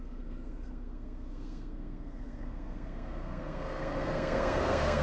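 Hot air rework station blowing onto a phone circuit board to melt the solder for a new power-amplifier IC: a rushing hiss swells in about three and a half seconds in and grows louder, over a steady low electrical hum.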